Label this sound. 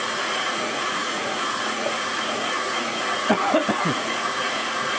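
hair dryer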